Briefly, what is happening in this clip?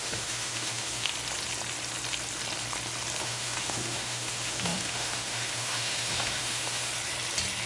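Mutton pieces and sliced onions sizzling in hot oil on high heat as the meat sears, a steady frying hiss. A few short sharp knocks come now and then.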